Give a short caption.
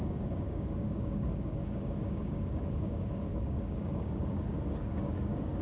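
Dirt late model race car engines running on the dirt track.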